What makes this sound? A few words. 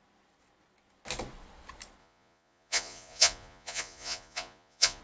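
clicks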